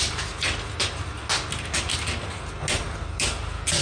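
Plastic snap clips of a Casper C600 laptop's screen bezel clicking loose as it is pried open around the edges: a string of sharp, irregular clicks, the loudest two near the end.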